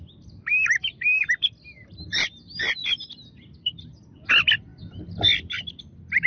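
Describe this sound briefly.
Oriental magpie-robin (kacer) singing loudly: a long run of short, varied phrases of whistles, slurred notes and buzzy chirps, separated by brief pauses.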